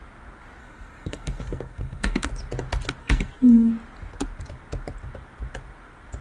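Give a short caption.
Typing on a computer keyboard: irregular runs of key clicks as a terminal command is entered.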